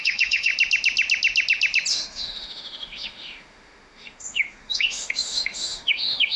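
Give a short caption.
Several songbirds singing in turn: fast rattling trills, short chirps and a few clear whistled notes.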